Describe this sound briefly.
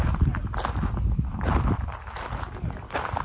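Footsteps crunching on a gravel road shoulder: a run of irregular steps over a low rumble.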